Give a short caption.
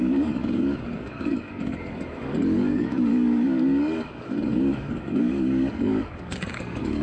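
Two-stroke dirt bike engine revving up and down with the throttle as the bike is ridden, the pitch rising and falling again and again.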